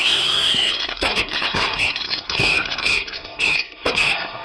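Fireworks going off in quick succession: many sharp bangs, with a wavering high whistle over them and short curling whistles near the end.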